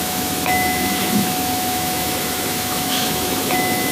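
A small bowl bell rings faintly with a clear, sustained two-note tone. It is struck twice, about two-thirds of a second in and again near the end, and each strike renews the ring. It is the signal closing a period of silent meditation.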